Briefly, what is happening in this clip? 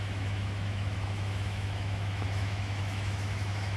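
Steady low machinery hum with a broad rush of noise over it, unchanging throughout.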